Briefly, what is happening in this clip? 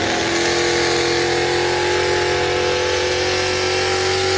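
Modified four-wheel-drive pulling truck's engine running hard under load.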